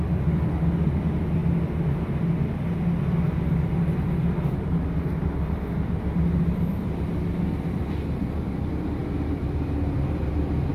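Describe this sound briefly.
Steady low drone of a ship's machinery running, heard on deck, with a constant hum and a wash of noise over it.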